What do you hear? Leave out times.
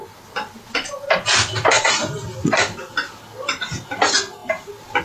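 Irregular clicks and taps from someone working at a computer, a dozen or more at uneven intervals.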